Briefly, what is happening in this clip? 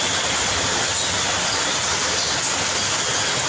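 Steady rain falling on puddles and wet paving, with faint bird chirps now and then.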